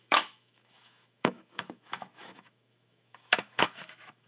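About half a dozen sharp knocks and taps, spread out, with faint rubbing between them: handling noise from close to the microphone.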